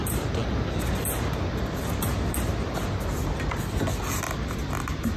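A plastic bike helmet being handled: scattered small clicks and taps, with light rubbing, over a low steady background hum.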